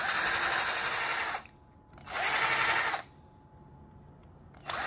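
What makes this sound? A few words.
drill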